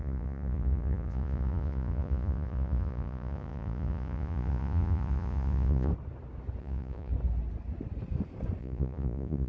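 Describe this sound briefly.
Wind rumbling and buffeting on the camera microphone.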